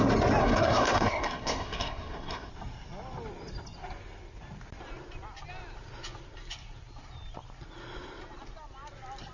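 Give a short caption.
Bullock cart drawn at a run by a pair of bullocks.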